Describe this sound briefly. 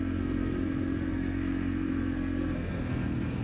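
Motorcycle engine heard from on board, its pitch rising and falling again and again as the rider accelerates out of and rolls off into the tight corners.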